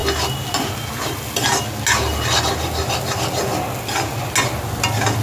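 A steel spoon stirring minced mutton and scrambled egg as it fries in a metal kadai: a steady sizzle with several sharp scrapes of the spoon against the pan.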